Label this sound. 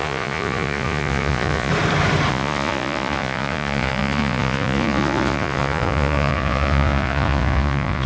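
truck engine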